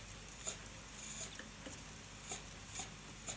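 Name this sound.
finch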